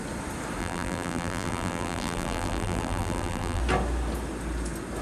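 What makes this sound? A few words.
cooking pot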